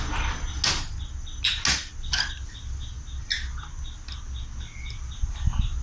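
Plastic bottle-cap checkers clicking and tapping on a wooden board as pieces are moved: two sharp clicks about a second apart, then several lighter taps.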